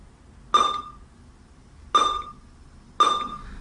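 Three short key-press beeps from the surge tester's front-panel keypad, each a click with a brief ringing tone, about a second apart.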